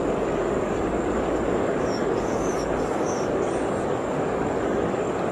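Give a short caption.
Shallow river water running over stones, a steady babbling.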